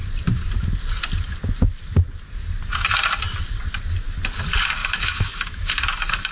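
Water splashing and lapping against an outrigger boat's hull as a wet fishing net is hauled aboard, with a few sharp knocks in the first couple of seconds and a low rumble of wind on the microphone.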